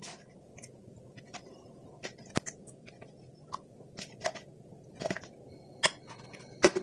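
Metal spoon scooping yogurt and tapping and scraping against a white bowl: scattered light clicks and knocks, with a few sharper knocks of the spoon on the bowl.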